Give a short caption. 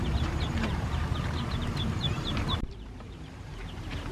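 Chickens clucking, with many short high chirps repeating over a low background rumble.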